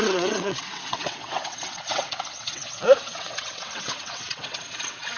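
Pair of oxen hauling a wooden leveling board through flooded paddy mud: irregular squelching and slapping of hooves and board in wet mud. A man's drawn-out, wavering call to the oxen opens it, and a short rising call comes about two and a half seconds in.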